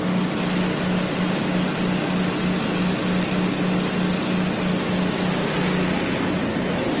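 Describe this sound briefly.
Engine-driven belt auger running steadily at a constant pitch, with grain rushing through it into a grain truck.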